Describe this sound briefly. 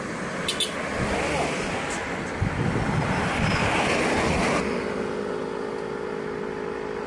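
Road traffic.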